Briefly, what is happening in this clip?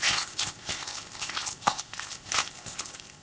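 A hand kneading a wet vegetable burger mixture in a glass bowl: a faint, irregular run of soft squeezing and sticky sounds.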